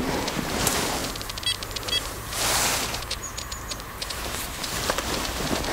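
Footsteps crunching through snow, with a quick run of short high beeps or chirps about one and a half seconds in and a faint high tone a little later.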